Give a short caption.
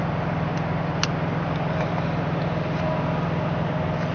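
Steady low drone of an idling engine, with a few faint clicks of metal as a seal goes onto a trailer's rear-door locking bar.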